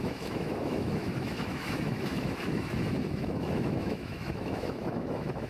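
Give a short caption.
Wind buffeting the microphone over the rush and splash of water along the hull of a small sailing catamaran under way.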